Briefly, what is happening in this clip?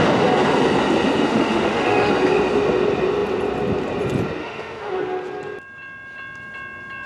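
Amtrak passenger train's diesel locomotive sounding its horn in long blasts.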